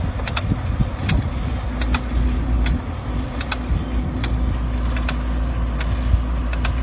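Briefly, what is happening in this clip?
Tractor engine running steadily as it pulls a 4-row vegetable seedling transplanter.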